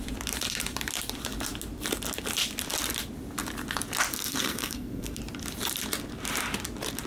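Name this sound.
plastic sleeve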